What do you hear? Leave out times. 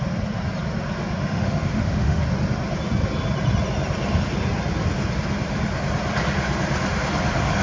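ALCO WDM-3A diesel-electric locomotive.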